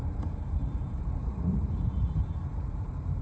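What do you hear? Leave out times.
Car running and moving, heard from inside the cabin: a steady low road-and-engine rumble.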